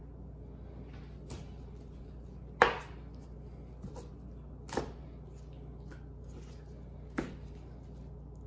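Knife chopping through raw chicken leg quarters onto a plastic cutting board: three sharp knocks roughly two seconds apart, the first the loudest, with a fainter knock just before them.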